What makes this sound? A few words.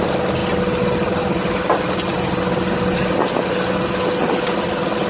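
outboard motor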